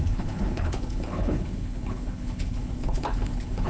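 Soft handling noise from fingers wrapping fly-tying thread around a treble hook's shank: scattered faint ticks and small knocks over a steady low hum.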